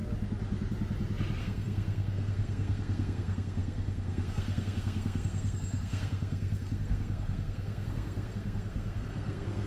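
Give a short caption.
Street traffic ambience.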